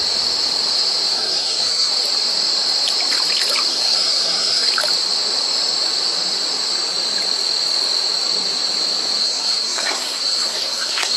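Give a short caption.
Steady high-pitched chirring of night insects with a few small clicks.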